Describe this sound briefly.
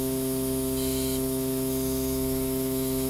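Steady electrical mains hum from lit fluorescent tube lights, several held tones together.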